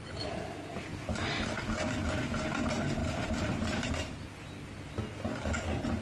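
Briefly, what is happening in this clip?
Wire whisk beating thin rice-flour crepe batter in a glass bowl: faint, quick ticking of the wires against the glass, in two spells with a short pause between.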